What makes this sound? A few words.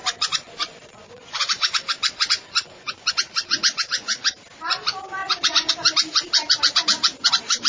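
bulbul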